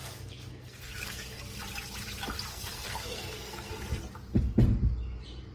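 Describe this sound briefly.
Silicone spatula scraping cake batter out of a glass mixing bowl.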